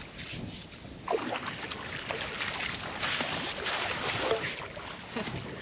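Shallow river water splashing and sloshing as a person wades through it hauling a wild pig carcass.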